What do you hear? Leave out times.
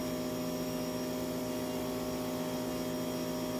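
Sun Joe SPX3000 electric pressure washer running with a steady hum as it drives water through a sewer jetter hose to clear a clogged kitchen drain line.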